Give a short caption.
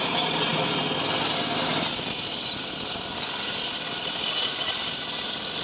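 Homemade circular saw bench ripping a rain-tree (trembesi) plank lengthwise. The spinning blade cuts through the wood continuously, and the tone of the cut shifts a few times as the load changes.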